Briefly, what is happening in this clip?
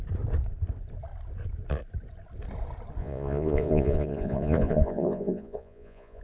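Muffled water sound picked up by an action camera held underwater while snorkeling.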